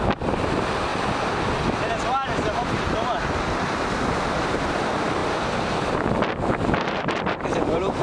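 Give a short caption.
Strong wind buffeting the microphone.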